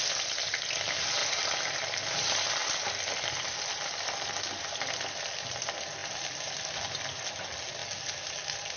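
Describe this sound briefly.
Sliced onions sizzling as they go into hot mustard oil in an aluminium pressure cooker.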